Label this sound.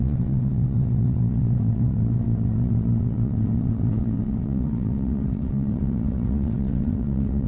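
bus engine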